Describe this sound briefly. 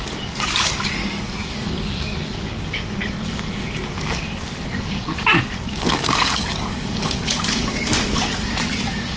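Pool water splashing in a few short bursts as a Cairn terrier stirs it, with brief dog sounds among the splashes.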